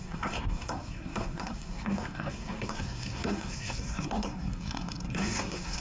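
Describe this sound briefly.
A metal ladle stirring sago grains in water in a stainless steel pot, clinking and scraping against the pot's sides and bottom at uneven intervals over a steady low hum. The stirring keeps the sago from settling and catching on the bottom as it cooks.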